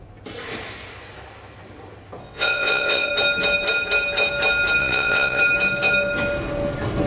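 A tram's warning gong rung rapidly, about five strokes a second, for nearly four seconds, after a short hiss about half a second in. The ringing fades into the low rumble of the tram rolling in on its rails.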